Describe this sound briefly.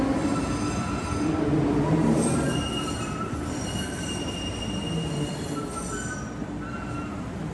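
MBTA Green Line Type 7 light-rail train pulling out of an underground station, its running gear rumbling.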